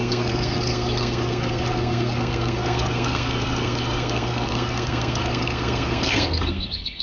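Small yellow DC gear motor of a miniature toy concrete mixer running with a steady hum as it turns the drum, switched on at the start and cut off with a click of the rocker switch about six seconds in.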